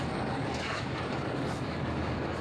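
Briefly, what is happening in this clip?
Diesel locomotive approaching with a steady low engine drone.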